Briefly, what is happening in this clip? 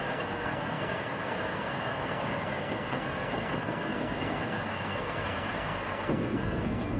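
Heavy recovery vehicles' diesel engines running steadily.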